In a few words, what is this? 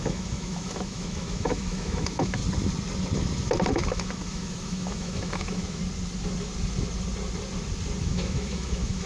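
train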